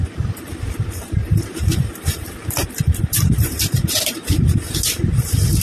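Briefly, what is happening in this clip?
Red foil gift wrapping being cut with scissors and peeled off a boxed present by hand: rustling and crinkling paper and plastic, with scattered sharp clicks and irregular low knocks from handling the box on the table.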